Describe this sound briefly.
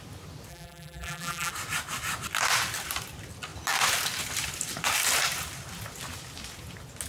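Dry dead branches being broken and pulled out of the undergrowth by hand.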